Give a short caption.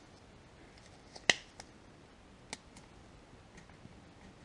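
Steel pliers clicking and scraping against the split pin and castellated pinion nut of a Land Rover Series 2a differential flange as the pin is worked out.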